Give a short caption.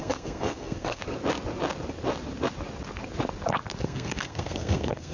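Close-miked mouthfuls of shaved ice heavily coated in purple sweet potato powder being bitten and chewed: a dense run of crisp, rapid crunches and crackles without let-up.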